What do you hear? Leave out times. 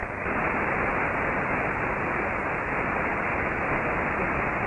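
Static hiss from a FUNcube Dongle Pro Plus software-defined radio receiver in AM mode.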